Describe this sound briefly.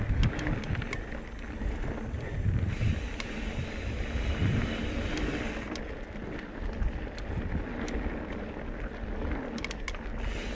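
Mountain bike ridden along dirt singletrack: wind buffeting the microphone, tyres rolling over the ground, and scattered sharp clicks and rattles from the bike over rough spots.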